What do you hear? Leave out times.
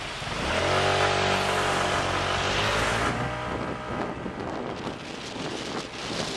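Road and wind noise from a vehicle travelling through city traffic.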